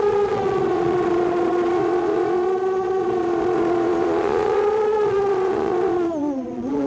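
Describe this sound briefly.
Four Emax RS2205 brushless motors of a QAV210 FPV racing quadcopter on a 3S battery, whining steadily as heard from the onboard camera, the pitch wandering up and down with the throttle.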